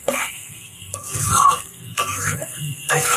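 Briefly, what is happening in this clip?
A spatula stirs and scrapes chicken curry frying in a steel kadai, with several sharp clinks of the spatula against the pan.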